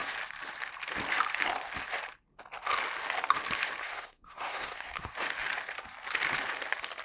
Sound effects > Objects / House appliances
GAMEBoard Handling Jigsaw Puzzle Pieces in a box
Handling jigsaw puzzle pieces in a cardboard box recorded with a H4n in stereo.